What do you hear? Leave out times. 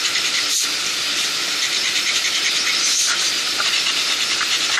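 Colored pencil scratching faintly on paper in quick back-and-forth shading strokes, with a few louder scrapes.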